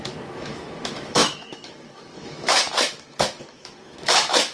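Nerf Mega Magnus spring blaster firing Mega whistler darts. A sharp pop about a second in is followed by a short whistle from the dart in flight. Then comes a run of further sharp plastic clacks and pops as the blaster is worked and fired again.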